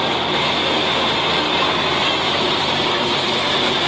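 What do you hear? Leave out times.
John Deere 4020 tractor's six-cylinder engine running steadily under load, heard from the operator's seat, as it pulls a John Deere 1408 rotary cutter (brush hog) through the field.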